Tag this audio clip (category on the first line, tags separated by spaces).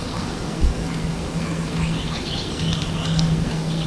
Soundscapes > Nature
nature sound-installation raspberry-pi phenological-recording soundscape weather-data modified-soundscape Dendrophone